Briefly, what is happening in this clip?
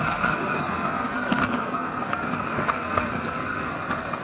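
LGB garden railway train running along its track, heard from the car carrying the camera: a steady high whine over a rattling rumble, with a few brief clicks.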